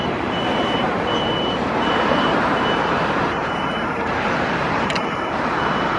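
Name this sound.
reversing beeper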